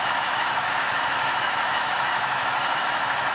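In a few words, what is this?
motorcycle engine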